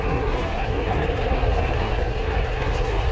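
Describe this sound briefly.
Steady wind rumble on a handlebar-mounted camera microphone while a road bike is ridden at speed, mixed with the hiss of rolling along the road.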